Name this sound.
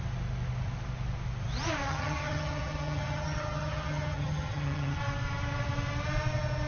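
drone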